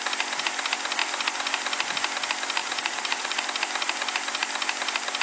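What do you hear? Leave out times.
EIWI twin-cylinder model steam engine running fast, its exhaust beating rapidly over a steady hiss.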